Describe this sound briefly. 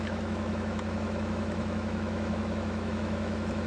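1984 Datsun/Nissan pickup truck's engine idling steadily, an even low hum that does not change.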